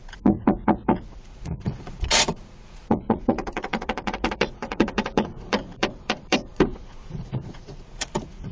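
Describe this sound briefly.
Scattered knocks, taps and scrapes on a car's body and rear glass, heard from inside the cabin, from a baboon clambering on the back of the vehicle.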